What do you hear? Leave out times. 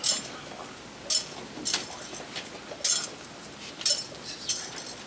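Metal thurible being swung during censing.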